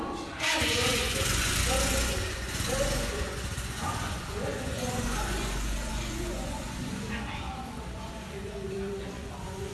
Soundscapes > Urban
Guesthouse Street Ambience, Sawatdee, Bangkok, Thailand (Feb 23, 2019)
Ambient recording near Sawatdee Guesthouse in Bangkok, Thailand, on February 23, 2019. Includes local street sounds, conversations, and passing traffic.
ambience, Bangkok, conversations, field, guesthouse, recording, Sawatdee, street, Thailand, traffic, urban